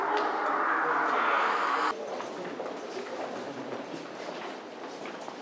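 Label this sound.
speech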